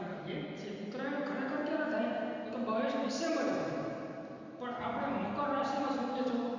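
Speech only: a man lecturing, talking continuously.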